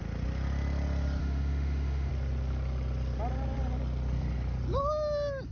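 A vehicle engine running at a steady speed, growing louder about half a second in and holding even. A person's voice calls out briefly near the end.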